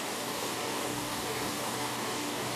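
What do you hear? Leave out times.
Whitewater river rapids rushing over rocks: a loud, steady rush of water.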